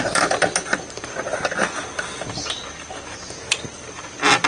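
Light metal clicks and scrapes of a spanner working the nut over a mixer grinder motor's bottom bush as it is tightened, with the shaft held by a screwdriver. The clicks come a few at a time, with gaps of quiet in between.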